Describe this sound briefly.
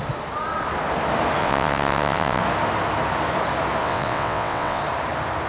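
Forest ambience.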